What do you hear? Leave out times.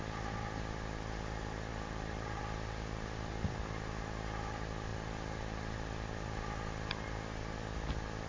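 A steady low hum made of several fixed tones.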